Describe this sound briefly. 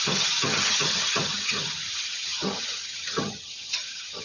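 Blended spice paste with green chillies and green tomato sizzling as it fries in a wok, stirred with a spatula that scrapes and knocks against the pan many times.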